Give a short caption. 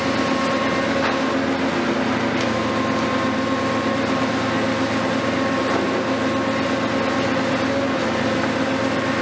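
Hitachi 470 long-reach demolition excavator running steadily, with a constant drone and a higher whine that comes and goes as its boom works.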